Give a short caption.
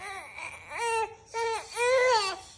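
A five-month-old baby fussing and crying in several short high-pitched bursts that bend and slide in pitch.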